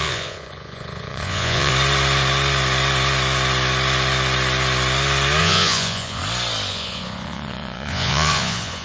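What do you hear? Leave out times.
Chainsaw's small engine revving up and down over and over while cutting brush.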